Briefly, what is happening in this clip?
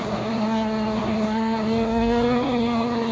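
Brushless motors and propellers of a scratch-built FPV quadcopter buzzing, the pitch swinging up and down again and again as the throttle is worked.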